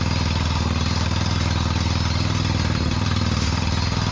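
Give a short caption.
Truck-mounted borewell drilling rig drilling steadily: rapid hammering under a constant low engine drone, with compressed air blowing the cuttings out of the hole.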